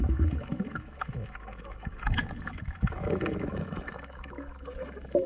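Underwater water noise heard by a submerged camera: bubbling and gurgling with scattered sharp clicks and knocks.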